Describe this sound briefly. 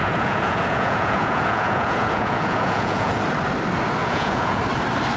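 Airbus A320 jet landing.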